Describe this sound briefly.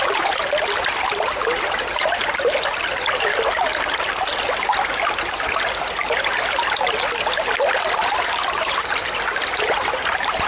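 Steady trickling, babbling water, as of a small stream, running evenly without a break.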